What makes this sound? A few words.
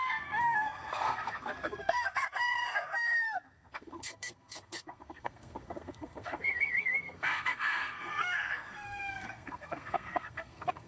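rooster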